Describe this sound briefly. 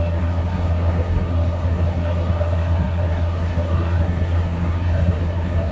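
Diesel engine and drivetrain of a Scania-chassis Wright Solar single-deck bus, heard from inside the saloon while under way: a steady low drone with a faint steady whine above it.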